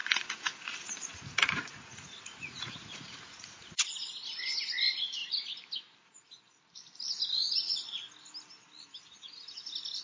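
A few clicks and knocks, ending in one sharp loud click about three and a half seconds in, then several songbirds singing in short high chirps and warbles.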